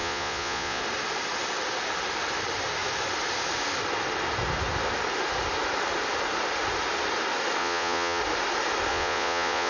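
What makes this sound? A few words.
firework fountain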